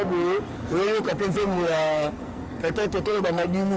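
A man speaking at length.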